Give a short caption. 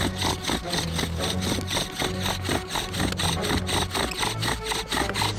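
Bow drill fire-making.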